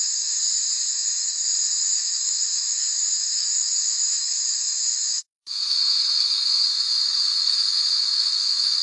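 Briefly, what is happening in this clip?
Steady, high-pitched white-noise hiss with no low rumble.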